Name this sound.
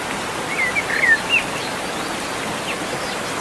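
bird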